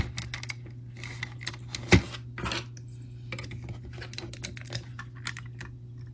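Plastic Lego bricks clicking as long 1x16 bricks are fitted and pressed down onto the studs of a model's frame. A quick run of small clicks and snaps, the loudest about two seconds in, thinning out later as the hand keeps pressing, over a steady low hum.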